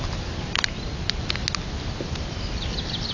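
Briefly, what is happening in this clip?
Small birds chirping and trilling in short high bouts, over a steady low rumble, with scattered sharp clicks that stand out louder than the birdsong.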